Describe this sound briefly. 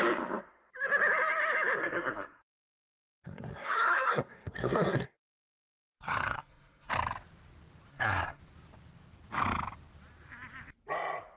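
Zebras calling: a string of loud, whinny-like braying calls, first several long ones.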